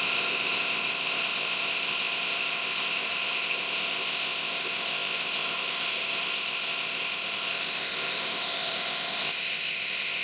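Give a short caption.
Electric belt grinder running with a steel knife blade pressed into the abrasive belt at the contact wheel. A steady motor whine carries the hiss of the belt cutting the bevel, with a couple of brief dips where the pressure eases.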